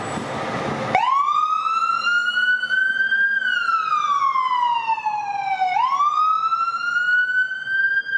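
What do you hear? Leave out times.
Fire rescue truck's wail siren sounding.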